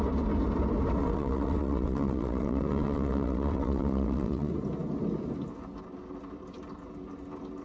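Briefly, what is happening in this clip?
Drive-through car wash machine running around the car, heard from inside the cabin.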